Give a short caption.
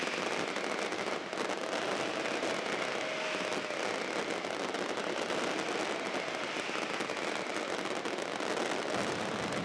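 Aerial fireworks display: a dense, continuous crackle of crackling stars and many small bursts.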